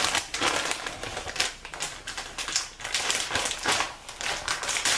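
Plastic bag of shredded cheese crinkling and rustling as it is handled and shaken out. It comes as uneven runs of quick crackles with short pauses.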